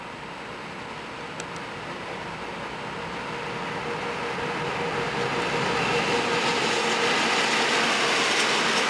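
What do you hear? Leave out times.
A freight train hauled by a Deutsche Bahn electric locomotive passing close by, wagons rumbling and clattering on the rails.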